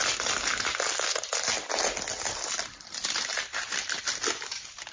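Packaging crinkling and rustling as it is handled and opened, a dense run of crackles that stops a little after four and a half seconds in, with one short burst just after.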